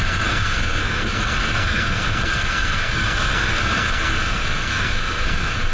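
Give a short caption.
Wind noise and road rumble on the onboard microphone of a solar race car at speed.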